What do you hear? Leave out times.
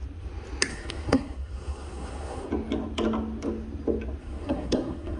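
Irregular small clicks and taps of wires and a screwdriver being worked at an air compressor's switch terminals during wiring.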